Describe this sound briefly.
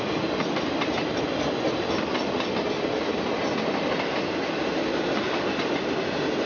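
Freight cars of a mixed freight train rolling past: a steady rumble of wheels on rail with a continuous clickety-clack.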